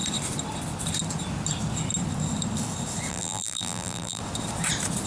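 Scattered small clicks and light handling as a rubber O-ring is stretched by hand over the threaded metal cap of a cartridge oil filter housing and worked into its groove.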